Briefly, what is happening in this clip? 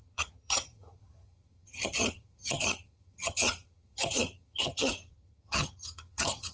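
Kitchen knife chopping a celery stalk on a plastic cutting board.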